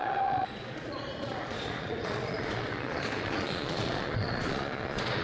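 Court sound from a basketball scrimmage in a large gym: a basketball bouncing on the hardwood floor, with players' voices echoing in the hall.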